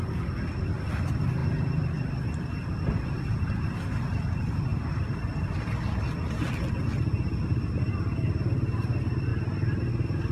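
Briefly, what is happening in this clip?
Steady low engine-like rumble with a faint, steady high whine over it.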